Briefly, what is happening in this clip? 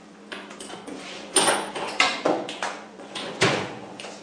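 Irregular knocks, clicks and rustles of small tools and objects being handled and set down on a wooden table.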